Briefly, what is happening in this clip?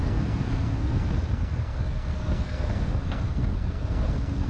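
BMW R1150GS's air/oil-cooled boxer twin running under way, its note rising and falling with the throttle, under a heavy rush of wind on the microphone.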